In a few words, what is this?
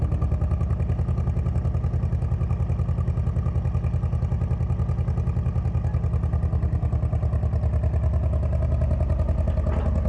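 tractor engine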